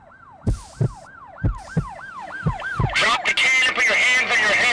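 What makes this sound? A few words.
heartbeat and siren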